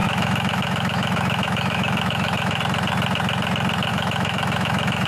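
Small diesel tractor engine running steadily with a rapid, even chugging.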